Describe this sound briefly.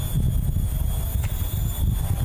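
Wind buffeting the microphone outdoors: a loud, uneven low rumble that covers the quieter sounds of picking.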